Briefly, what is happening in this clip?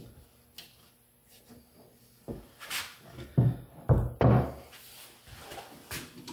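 Metal bar clamps and a wooden shovel handle being handled on a wooden workbench while the epoxy-filled handle is clamped up: light clicks.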